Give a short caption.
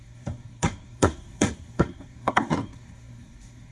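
Hammer tapping a roll pin into a worm gear's pin hole.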